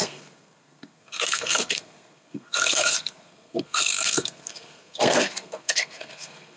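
Glue tape roller drawn across a small paper card in four short strokes, each about half a second long.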